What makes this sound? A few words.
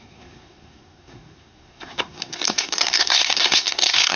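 booster pack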